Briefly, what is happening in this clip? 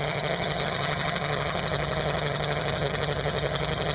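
British Seagull 40 single-cylinder two-stroke outboard motor running steadily in a test tank, its propeller churning the water.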